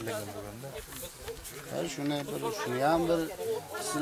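Men's voices talking in conversation.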